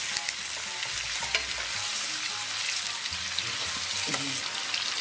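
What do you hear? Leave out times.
Pork ribs sizzling in hot oil in a stainless steel wok while a wooden spatula stirs and turns them, with a steady hiss and a few small knocks of the spatula against the pan.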